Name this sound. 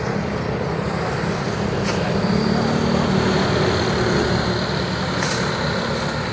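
engine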